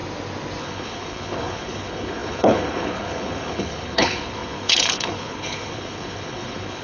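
Sharp clicks and taps of a brass-rod pushing tool seating tiny brass bridgepins into a harpsichord's wooden bridge. Single clicks come at irregular intervals, the loudest about two and a half seconds in, and a short quick clatter of clicks follows around five seconds.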